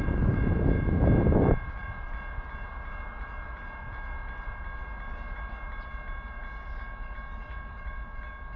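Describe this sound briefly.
Grade-crossing warning bell ringing steadily while the crossing signals flash for an approaching train.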